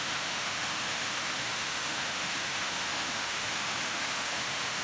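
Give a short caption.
Small waterfall splashing down a narrow channel of mossy rock: a steady rushing hiss of falling water.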